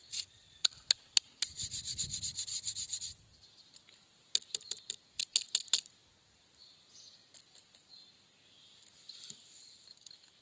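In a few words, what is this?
squeeze toy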